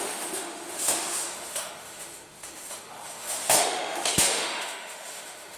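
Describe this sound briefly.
Armoured sparring.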